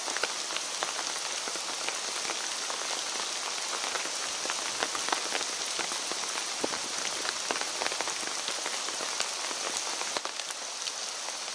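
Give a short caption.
Steady rain falling, with many separate drops heard striking close by.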